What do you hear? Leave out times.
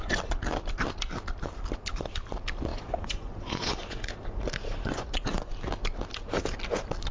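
Biting and chewing a whole sauce-coated bamboo shoot, which is crisp and tender: a dense, irregular run of crunching and sharp crackles.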